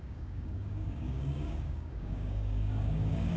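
A motor vehicle engine accelerating, rising in pitch and growing louder toward the end.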